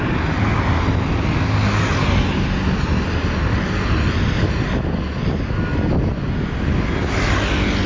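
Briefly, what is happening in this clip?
Steady road traffic on a multi-lane city avenue, with cars, a truck and motorcycles passing.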